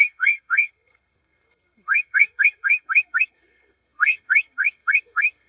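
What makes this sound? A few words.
whistling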